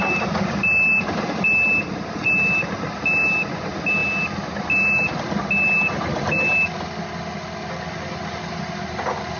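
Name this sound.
excavator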